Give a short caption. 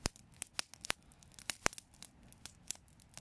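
Wood campfire of logs and dead branches crackling.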